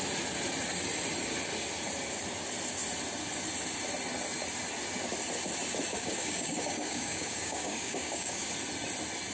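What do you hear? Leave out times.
An EP1M electric locomotive hauling a passenger train approaches and passes.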